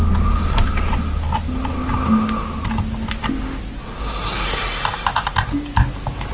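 Small screwdriver working screws out of a Panasonic HC-V180 camcorder's plastic housing: scattered light clicks and ticks. A cluster of sharper clicks comes near the end, with one louder click about five and a half seconds in.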